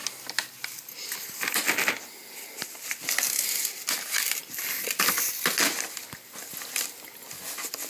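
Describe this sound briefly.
Gift-wrapping paper crinkling and tearing in irregular bursts as a black Labrador noses, bites and pulls at a wrapped present.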